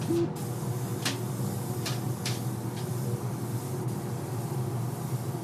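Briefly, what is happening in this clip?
Steady mechanical hum of paint-booth machinery, with a few short hisses of an air spray gun applying glass coating, played at double speed.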